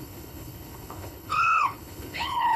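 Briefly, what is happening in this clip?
Two-week-old kittens mewing.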